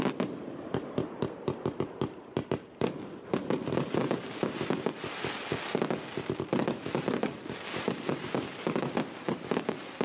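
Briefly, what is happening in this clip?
Celtic Fireworks 'It's Showtime' 100-shot cake firing.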